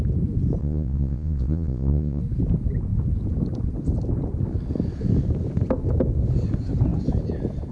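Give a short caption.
Wind buffeting the microphone on an open boat at sea: a loud, continuous low rumble that gusts and chops unevenly, with a few short clicks.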